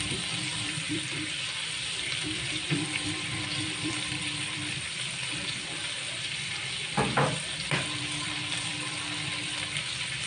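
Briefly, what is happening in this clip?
Strips of pork fat with chopped onion and garlic sizzling steadily in a stainless steel wok.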